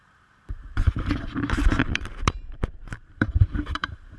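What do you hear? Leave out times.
Off-road SUV engine revving hard as it drives through deep mud.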